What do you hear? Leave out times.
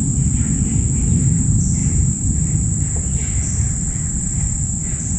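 Chorus of insects: a steady high-pitched drone that never lets up, over a low steady rumble.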